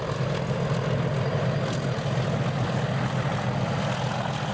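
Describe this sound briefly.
Two Class 37 diesel locomotives, each with an English Electric V12 engine, growling as they haul a train of coaches past.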